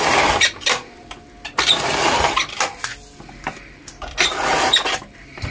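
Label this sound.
craft tool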